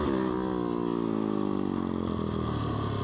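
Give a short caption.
ATV engine running at a steady speed.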